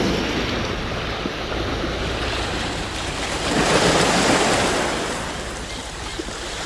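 Sea waves washing and wind buffeting the microphone, in a steady rush with swells at the start and about three and a half seconds in.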